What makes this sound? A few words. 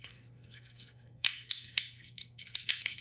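plastic snapping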